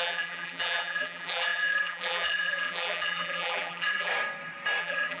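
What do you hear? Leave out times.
Lionel LionChief Hogwarts Express O-gauge steam locomotive's onboard sound system.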